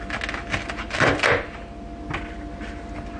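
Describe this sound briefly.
Knife cutting leeks on a hard glass cutting board.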